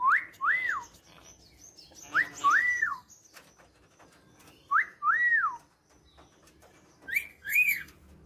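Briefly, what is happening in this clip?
Lorikeet whistling.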